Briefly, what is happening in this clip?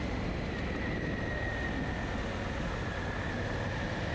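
Heavy wind noise rushing over the microphone as the Honda Africa Twin 1000 is ridden, with its parallel-twin engine running underneath and a faint steady high whine.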